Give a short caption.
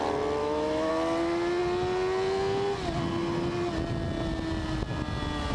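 Suzuki GSX-R1000 K5's inline-four engine pulling hard on track, heard from the bike with steady wind rush.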